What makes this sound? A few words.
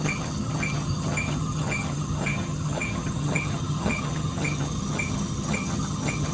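CPR metronome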